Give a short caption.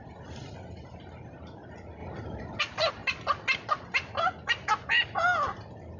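Caged blue-naped parrot and racket-tailed parrot calling: harsh screeches mixed with short whistled notes.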